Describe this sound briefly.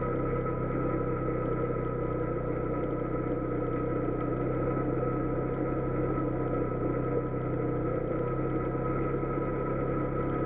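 Polaris Sportsman 570 Touring ATV's single-cylinder engine running at a steady speed while the quad cruises along a dirt road, a constant drone with no change in revs.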